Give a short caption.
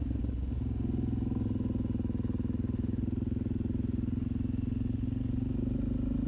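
Dirt bike engine running steadily while riding, with its pitch dipping briefly a few times as the throttle eases and comes back.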